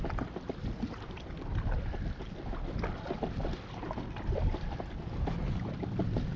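Kayak paddle strokes splashing and dripping water from the blades, with wind buffeting the microphone.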